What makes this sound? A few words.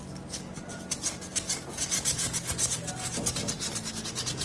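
pocket knife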